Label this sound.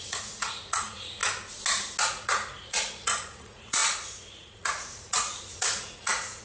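spoon and bowl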